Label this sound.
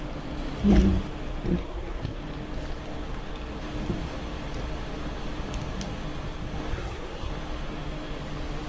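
3D printer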